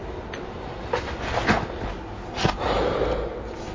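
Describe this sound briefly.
Handling noise from a Dell XPS 13 9350 display assembly as it is lifted and turned over on a workbench mat: a few knocks and clicks.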